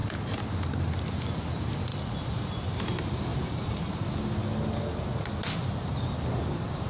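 Wood fire crackling: scattered sharp pops over a low steady background, with one louder crack about five and a half seconds in.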